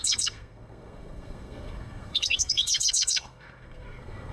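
European goldfinch twittering in two quick bursts of rapid, falling high notes: a short one at the start and a longer one of about a second just past the two-second mark.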